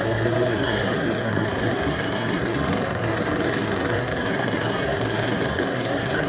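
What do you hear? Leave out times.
Two small air-cooled diesel engines on an outrigger fishing boat running together under load with a steady, knocking chug.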